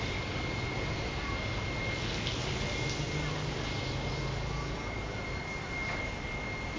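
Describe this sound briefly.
Steady background noise of an indoor market: a low rumble with a faint, unchanging high whine running through it.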